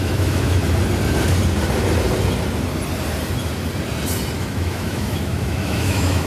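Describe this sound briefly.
Double-stack intermodal container freight train rolling past at close range: a steady rumble of the stack cars, with the wheels clicking repeatedly over the rails.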